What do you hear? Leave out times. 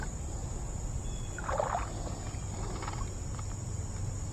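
Steady high-pitched chorus of insects such as crickets.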